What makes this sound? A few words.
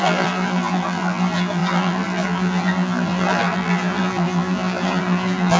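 boat motor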